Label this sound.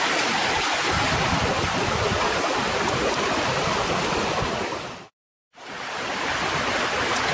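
stream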